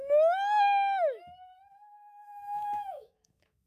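A person's voice in a high falsetto making two long, drawn-out whiny cries. The first and louder one swoops up, holds, and drops about a second in. The second is quieter, holds steady, and falls away near the end.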